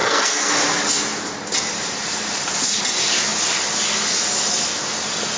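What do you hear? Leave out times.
XT fiber laser cutting machine cutting 1.5 mm stainless steel sheet: a steady hiss of cutting noise over a low hum.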